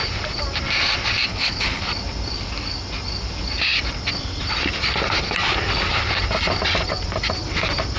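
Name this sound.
cricket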